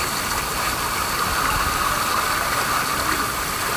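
Steady rush of water flowing down an open water slide.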